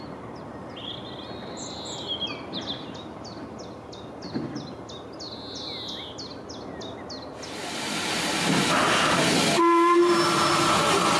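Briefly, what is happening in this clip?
Songbirds singing, with short chirps and quick trills.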